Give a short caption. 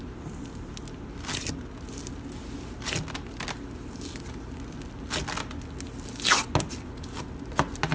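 Thick slime being squeezed, poked and stretched by hand, giving an irregular run of small crackles and pops as trapped air bursts, over a faint steady low hum.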